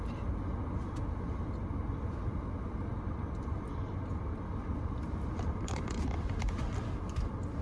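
Steady low rumble inside a car cabin from the idling engine, with a few faint clicks and knocks about six seconds in.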